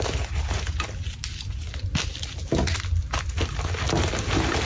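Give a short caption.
Hands crushing and crumbling a reformed gym chalk block. Dry chalk crunches and crackles steadily into powder, with a few sharper cracks as chunks snap.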